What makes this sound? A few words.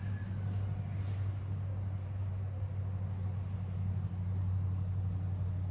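engine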